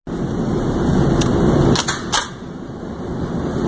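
Steady low background noise with three sharp mechanical clicks about two seconds in, the last the loudest: a Kriss Vector .45 ACP carbine being handled and readied before firing.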